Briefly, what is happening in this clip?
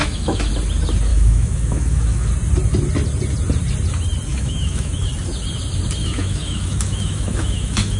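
Rural outdoor ambience. A bird repeats a short high chirp over and over in two runs, against a low wind rumble. There is soft rustling and scraping from tea leaves being rolled by hand on a woven bamboo tray, with a few light knocks.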